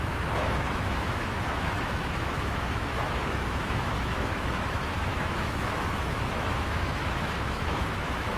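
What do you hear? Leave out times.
Steady, even rain falling on a barn roof, with a constant low rumble underneath.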